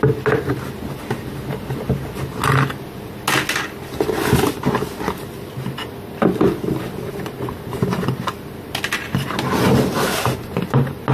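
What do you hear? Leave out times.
A subwoofer cabinet being taken apart by hand.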